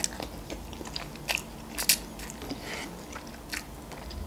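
Close-miked eating of instant noodles: chewing with wet mouth clicks and smacks, and noodles being drawn into the mouth. The clicks are scattered, and the loudest comes about two seconds in.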